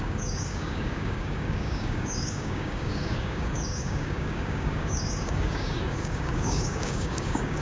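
A bird calling over and over: a short high chirp about every second and a half, with a quick run of falling notes between some of the chirps. A steady low background noise runs underneath.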